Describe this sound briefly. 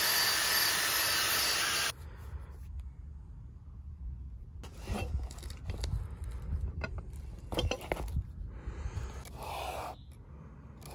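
DeWalt 18V brushless cordless combi drill spinning a wire cup brush against a rusty steel EZ curl bar to scour off the rust: a steady high whine with harsh scraping.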